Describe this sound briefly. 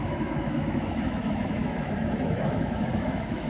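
Fire engine's diesel engine running steadily at pumping speed, feeding the aerial ladder's water stream: a low, even rumble with a faint steady hum.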